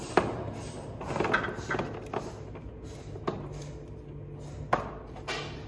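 Scattered sharp clicks and light knocks, about seven of them, as a fog-light wiring connector and its harness are pushed up through a hole in a plastic van bumper cover and tap against it, over a low steady hum.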